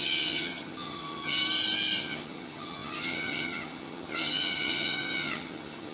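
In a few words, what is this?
cat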